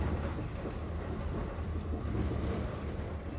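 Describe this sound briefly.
Tram running, heard from inside the car.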